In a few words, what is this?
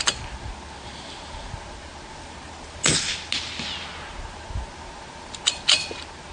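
rifle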